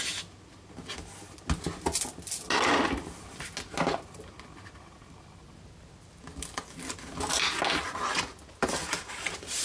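Tear & Tape double-sided adhesive tape being pulled off its roll, torn and its liner peeled away, heard as several short ripping sounds with a quiet stretch in the middle, between quieter rustles of card being handled and smoothed down.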